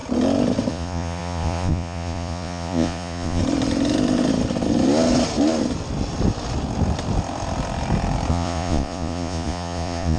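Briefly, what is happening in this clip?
Dirt bike engine revving up and down over and over as the throttle is worked along a rough trail, with scattered knocks from the bike over the bumps.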